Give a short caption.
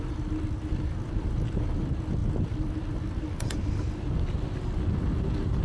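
Bicycle riding noise picked up by a handlebar-mounted camera.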